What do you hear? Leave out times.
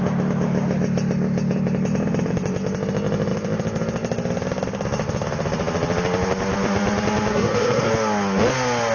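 Yamaha RX King's two-stroke single-cylinder engine breathing through a standar racing (SR) exhaust with a rust-proof steel silencer.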